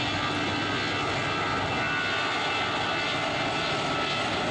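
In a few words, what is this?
jet engine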